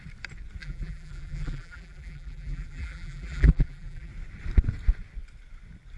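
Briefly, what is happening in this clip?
Skis swishing and hissing through deep powder snow, with wind rumble on the microphone, broken by several sharp knocks.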